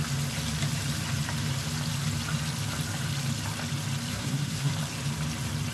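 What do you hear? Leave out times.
Flour-and-egg-coated chicken drumsticks frying in hot oil: a steady sizzle with fine crackling, over a steady low hum.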